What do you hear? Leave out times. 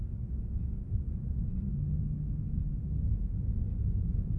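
Steady low road rumble of a car travelling at highway speed, heard from inside the car.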